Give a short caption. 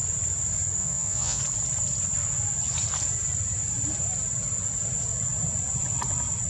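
Forest insects droning in one steady high-pitched tone, with a low rumble underneath and a few faint clicks.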